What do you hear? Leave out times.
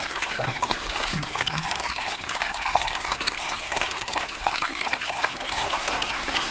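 Shallow forest stream running and trickling over stones in a steady babble, with occasional soft knocks of footsteps.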